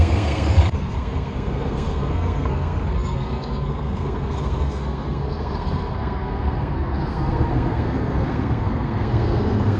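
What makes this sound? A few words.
vehicle engine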